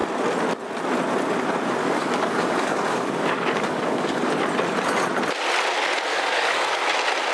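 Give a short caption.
Steady rolling noise of a 12-inch gauge ride-on miniature train, heard from aboard as it runs along its track.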